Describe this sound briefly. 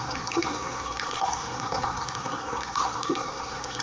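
Water dripping and trickling.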